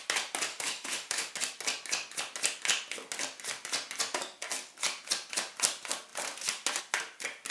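Tarot cards being shuffled by hand: a rapid, steady run of crisp card slaps, about five or six a second, that stops abruptly at the end.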